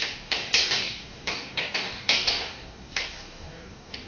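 Chalk writing on a blackboard: a quick, uneven run of about a dozen chalk taps and scratches over the first three seconds, then it stops.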